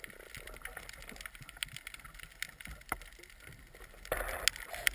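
Underwater ambient noise picked up by a camera in a waterproof housing: a steady hiss with scattered sharp clicks and crackles, and a brief louder rush of water about four seconds in.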